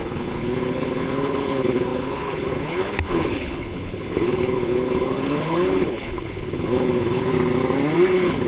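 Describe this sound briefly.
Two-stroke stand-up jet ski engine running under way, its pitch rising and falling several times as the throttle changes, with water spray hissing around the hull.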